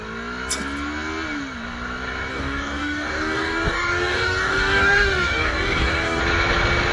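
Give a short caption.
Sport motorcycle engine, recorded from the bike itself, accelerating hard through three quick upshifts, the revs climbing and dropping at each change.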